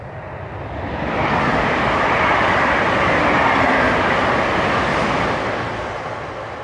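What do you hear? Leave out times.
A passing vehicle.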